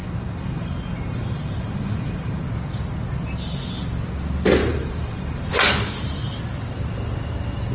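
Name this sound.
golf club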